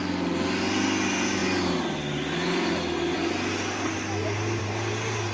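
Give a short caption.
Modified off-road 4x4's engine revving hard under load as it climbs a steep muddy slope.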